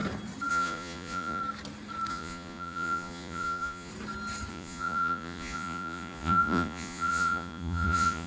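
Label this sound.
reversing alarm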